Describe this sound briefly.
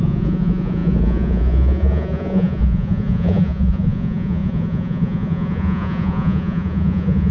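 Sport motorcycle engine heard from on board while riding on a highway, with wind noise.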